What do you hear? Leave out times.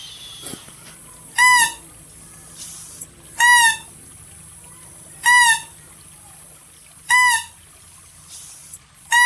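Calls presented as the Philippine mouse deer's (Balabac chevrotain).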